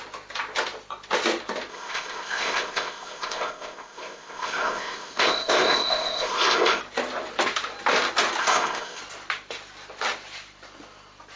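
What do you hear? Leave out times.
Sheet-metal computer case and cut panels being handled and shifted on a workbench.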